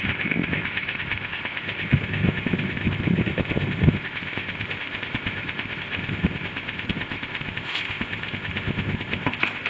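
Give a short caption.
Small fishing boat's engine idling steadily.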